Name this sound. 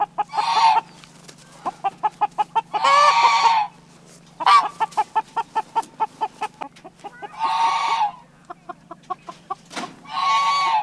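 chicken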